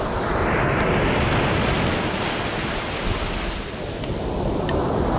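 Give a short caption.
Sea surf washing up the sand close to the microphone.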